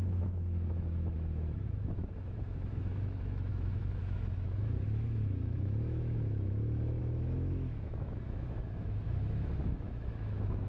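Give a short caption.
BMW R1200RT motorcycle's boxer-twin engine running under way.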